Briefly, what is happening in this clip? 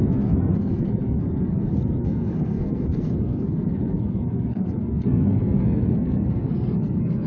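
Airbus A350-900 cabin noise in cruise: a steady, deep, even rush of engine and airflow noise, with a few light clicks.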